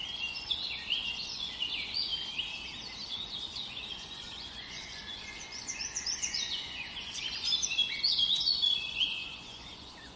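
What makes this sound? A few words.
birds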